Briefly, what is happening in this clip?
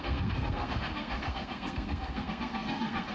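Gusty wind rumbling on the microphone.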